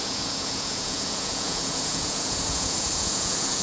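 Steady high-pitched drone of insects in summer trees, heard as an even hiss with no breaks.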